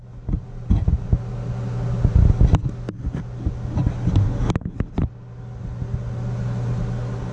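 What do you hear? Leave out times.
Steady low hum with scattered clicks, taps and knocks of hands and tools working on a Delta shower valve's chrome trim and cartridge.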